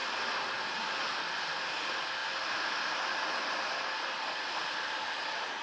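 Electric heat gun blowing a steady rush of hot air onto a crankshaft ball bearing, heating it to about 200–250 °F so it expands for a shrink fit onto the crank. The rush drops away near the end.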